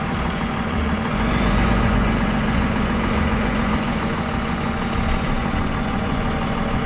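Pickup truck driving, its engine running steadily, heard from inside the cab.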